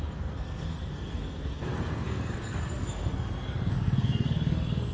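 Street traffic: motor vehicle engines running with a steady low rumble, one vehicle growing louder about four seconds in and then fading.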